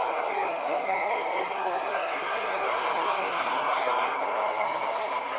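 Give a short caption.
Model diesel locomotive and flatcars rolling past on model railroad track, a steady metallic rush of wheels on rail.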